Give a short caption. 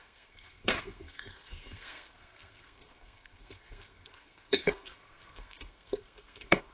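Eating by hand from steel thali plates: fingers working rice and curry against the steel, with several sharp clicks and knocks on the metal.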